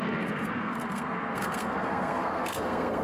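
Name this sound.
jet engine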